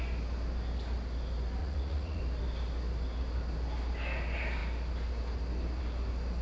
Woody House, 南投縣埔里鎮桃米里 - In the restaurant
Frogs sound, In the restaurant, at the Bed and Breakfast
Nantou County, Taiwan, 2 September, ~21:00